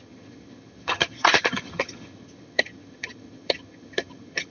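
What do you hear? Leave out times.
Small scissors snipping rotted brown tissue from an orchid's stem.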